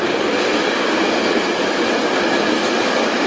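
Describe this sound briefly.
A train running past at a steady level, its running noise overlaid by thin, steady high tones.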